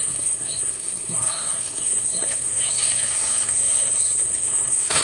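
Steady, high-pitched buzzing of insects without a break. Near the end a sudden burst of rapid rustling and fluttering becomes the loudest sound.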